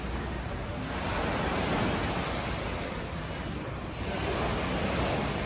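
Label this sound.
pool water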